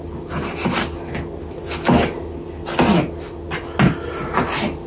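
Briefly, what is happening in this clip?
A kitchen knife cutting onion and tomato into wedges on a plastic cutting board.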